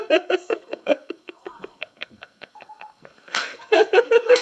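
Hard laughter in rapid ha-ha pulses, dying down in the middle, then a sudden loud outburst about three and a half seconds in, with the laughing starting up again near the end.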